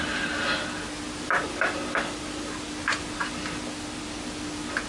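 Makeup blush compacts being handled: a handful of light clicks and taps, three close together about one and a half seconds in and a few fainter ones later.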